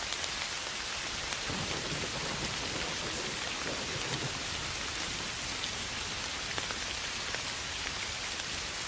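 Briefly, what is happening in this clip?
Steady soft rain falling on grass and fields.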